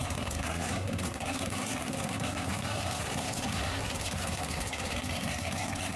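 Drag-race vehicle engines idling, a loud, steady rumble.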